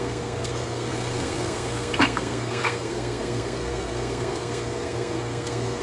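Chicken and tomato masala sizzling steadily in oil in a wok as tomato pieces go in. There are two short knocks about two and two and a half seconds in, and a steady low hum underneath.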